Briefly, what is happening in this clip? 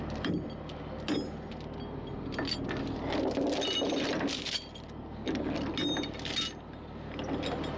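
Steel tie-down chains being handled, rattling and clanking against the steel trailer rail and frame in repeated bursts.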